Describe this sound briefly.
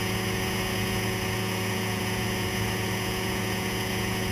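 Engine of an amphibious ultralight trike running steadily in flight, its even engine tone mixed with a rushing hiss of wind.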